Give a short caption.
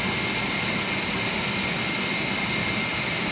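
Heavy industrial machinery running.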